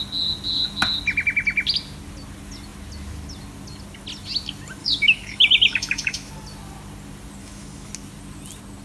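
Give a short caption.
Small birds chirping and trilling: scattered short calls and several rapid trills, over a low steady hum.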